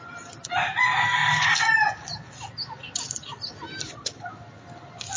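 A rooster crowing once, about half a second in: one long call lasting just over a second.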